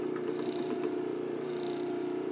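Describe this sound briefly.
Homemade ball-pitching machine running.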